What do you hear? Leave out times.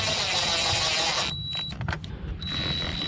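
Yellow cordless power driver with a 7 mm socket running in two door-panel bolts, its motor whining with a wavering pitch.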